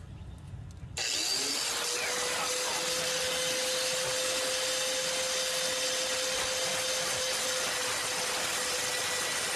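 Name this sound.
angle grinder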